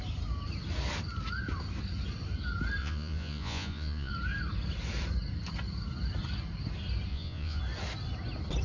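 A bird repeating a short rising-and-falling whistled call several times over a steady low background hum, with a few faint clicks.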